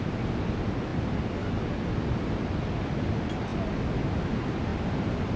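Steady roar of Niagara Falls and the rushing river below it: an even, unbroken rushing noise.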